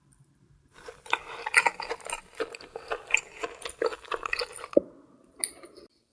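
Close-up chewing of a breaded McDonald's chicken nugget: a run of crisp crunches starting about a second in, ending with a sharp click near the end.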